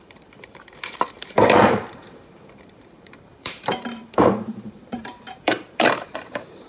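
Clicks, snips and knocks of pliers and side cutters working a plastic zip tie off the opened plastic soap-dispenser housing, with a louder clatter about one and a half seconds in and a few sharper clicks later on.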